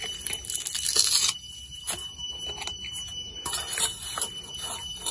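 Hands snapping and tearing fresh green stems into short pieces over an aluminium bowl: faint, irregular crisp snaps and crackles, busiest in the first second and a half and again around four seconds in.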